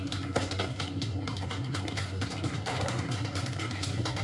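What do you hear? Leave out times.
Hand whisk beating runny cake batter in a bowl.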